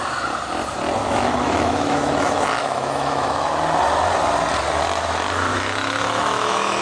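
Pickup truck engine revving hard under load, its pitch rising and falling, as the truck ploughs through slush and water with the rush of spray.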